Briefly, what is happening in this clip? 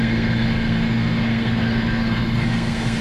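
A running motor's steady, loud drone.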